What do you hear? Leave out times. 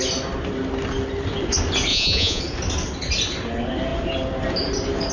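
A cage full of olive-backed sunbirds chirping.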